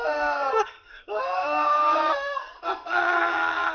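A man's hysterical laughter: three long, high-pitched held cries with short breaks between them.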